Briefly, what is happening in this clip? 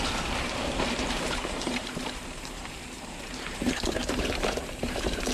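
Santa Cruz Chameleon mountain bike rolling along a sandy dirt trail: tyre noise over a steady low rumble.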